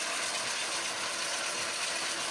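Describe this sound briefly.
John Deere 6210R tractor's six-cylinder engine running steadily under load as it drives a Claas Quadrant 2100 large square baler, with the baler's mechanism working as it bales straw.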